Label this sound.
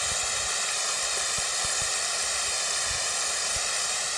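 water spray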